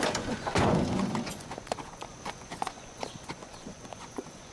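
Hooves clip-clopping at a walk on hard ground, a run of short irregular knocks. Two louder bursts come in the first second, the loudest about a second in.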